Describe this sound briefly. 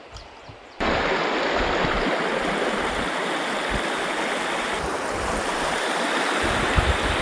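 River water flowing over rocks.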